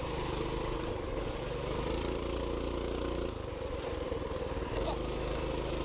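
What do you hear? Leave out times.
A mini bike's small engine running under way, its note stepping up and down as the throttle is worked.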